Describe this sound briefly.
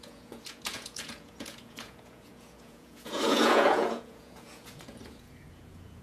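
Light clicks and scrapes of small parts being handled.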